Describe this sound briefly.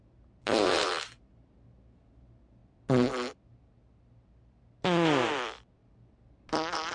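A string of eight separate fart sounds with short pauses between them, varying in pitch and length.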